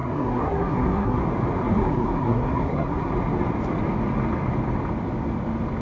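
Car driving on a city street, heard from inside the cabin through a dashcam: steady engine and road noise.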